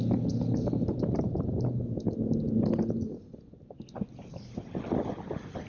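Bass boat outboard motor running hard through a hole shot with the live wells full, its note climbing just before and then holding steady until it falls away about three seconds in. After that there is wind and water rushing and slapping against the hull.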